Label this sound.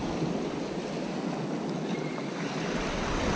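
wind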